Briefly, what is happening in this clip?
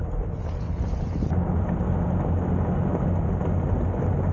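Daihatsu Atrai 660cc turbo kei van driving along a gravel road, heard from an outside-mounted camera: a steady low rumble of engine and tyres on gravel, with wind buffeting the microphone.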